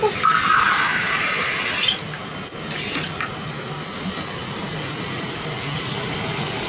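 Kitchen tap running for about two seconds as a measuring cup is filled with water, then, near the end, the cup of water being poured into a pot of simmering meat and vegetables.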